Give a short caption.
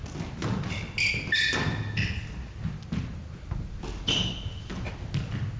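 Squash rally: the ball knocked back and forth by rackets and off the court walls in a string of sharp knocks, with brief squeaks of players' shoes on the court floor.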